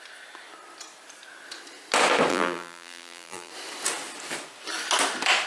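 Black plastic bed-rail trim strip being handled and pressed down onto its clips: a loud clatter about two seconds in, then two shorter bursts of rubbing and clicking near the end.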